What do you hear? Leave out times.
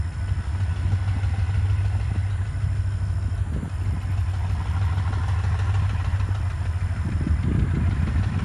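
Two GE B23-7 diesel-electric locomotives, each with a 12-cylinder GE FDL engine, running as they pull a freight train toward the listener: a steady deep engine drone that grows slowly louder.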